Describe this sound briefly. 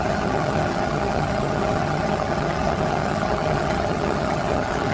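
Horizontal directional drilling rig running steadily: a continuous engine drone with steady hum tones over it.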